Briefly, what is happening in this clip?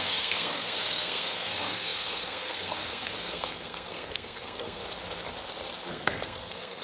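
Food sizzling in hot oil in a pan while it is stirred.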